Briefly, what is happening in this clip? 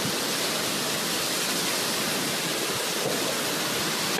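Heavy rain pouring down in a steady hiss, with a few sharp taps.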